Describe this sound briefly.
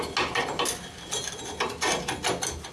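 Steel rear drum brake shoes, strut bar and springs of a 2002 Dodge Dakota clicking, clinking and scraping against the backing plate as they are fitted by hand, in irregular short clicks.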